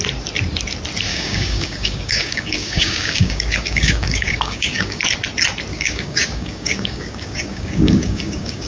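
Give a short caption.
A cat eating soft food from a plate.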